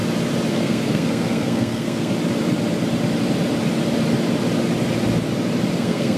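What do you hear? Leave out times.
Light airplane's piston engine and propeller droning steadily in cruise, heard inside the cockpit as a loud, even hum over cabin noise.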